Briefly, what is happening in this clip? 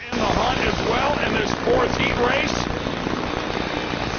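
Dirt late model race cars' V8 engines running hard in a pack at speed, a dense, crackling engine noise heard in short clips broken by several brief drops.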